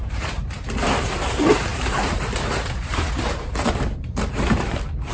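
A cardboard shipping box and its packing material being handled and opened, with irregular rustling, crinkling and scraping.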